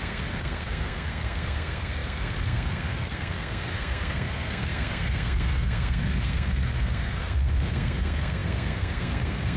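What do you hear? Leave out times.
Thunderstorm: steady rain falling throughout.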